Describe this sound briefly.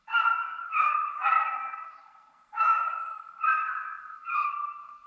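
Gotlandsstövare hound baying as it drives a hare.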